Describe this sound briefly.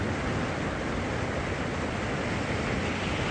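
Fast mountain stream rushing over rocks: a steady, loud wash of water that begins abruptly.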